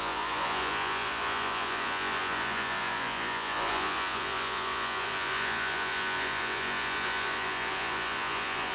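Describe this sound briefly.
A BCS walk-behind tractor's gasoline engine being started: a first try fires briefly and dies away.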